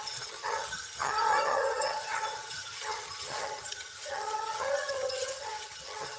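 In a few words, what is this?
hound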